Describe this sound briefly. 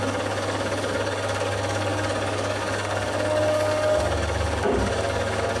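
Steady mechanical clatter and hum of a running film projector.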